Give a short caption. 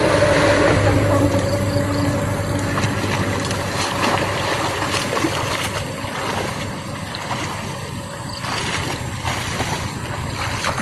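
Water sloshing and splashing as people wade and swim through a shallow, muddy river.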